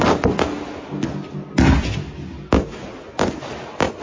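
Fireworks display: a quick volley of sharp bangs at the start, then single loud bursts roughly once a second. The biggest bang, about two seconds in, has a low rumble trailing after it.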